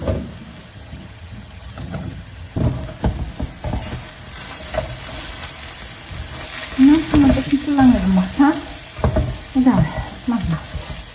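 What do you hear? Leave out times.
Sliced potatoes sizzling steadily in hot fat in a frying pan.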